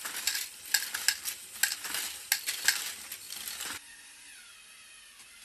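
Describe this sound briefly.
LEGO Technic axle-sorting machine running: a dense, continuous clatter of many small plastic axles and parts rattling and clicking against each other.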